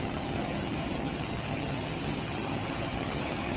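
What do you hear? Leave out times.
Rough sea surf breaking on a beach: a loud, steady rush of waves.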